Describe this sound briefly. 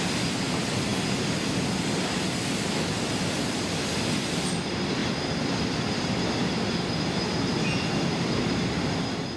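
Loud, steady machinery noise of a copper anode casting line as molten copper pours into the anode moulds.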